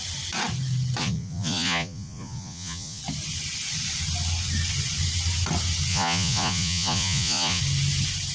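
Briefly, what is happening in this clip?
Sliced bitter gourd (ampalaya) sizzling as it fries in a metal pan, with a steady hiss. A cooking utensil scrapes and clacks against the pan in irregular clusters of sharp strokes as the gourd is stirred.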